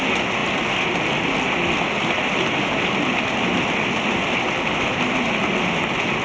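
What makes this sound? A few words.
applause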